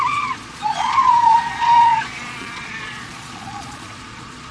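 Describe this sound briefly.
Sea lions in a crowded colony calling.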